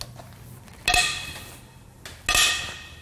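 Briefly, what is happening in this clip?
Head bolts on a Gen2 LT1 small-block Chevy V8 cracking loose under a long breaker bar and socket.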